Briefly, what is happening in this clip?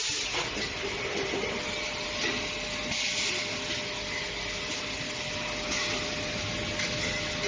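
Stainless steel tube production machinery running.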